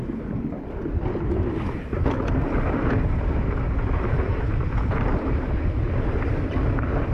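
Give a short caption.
Wind buffeting a handlebar-mounted camera's microphone on a mountain bike riding fast down a dirt trail, with rumbling riding noise.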